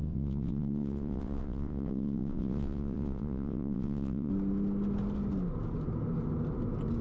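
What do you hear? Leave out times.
BMW Z4's 3.0-litre six-cylinder engine accelerating from a standstill, heard from inside the cabin.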